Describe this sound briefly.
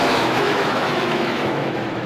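A pack of Strictly Stock short-track race cars running at speed together.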